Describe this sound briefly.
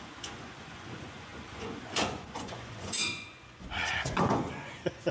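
Louvered rear trim panel being worked into place by hand.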